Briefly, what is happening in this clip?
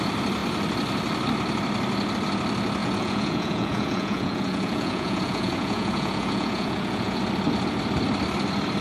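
Diesel engine of a Mack LR side-loading garbage truck running steadily at the curb while its hydraulic cart tipper works.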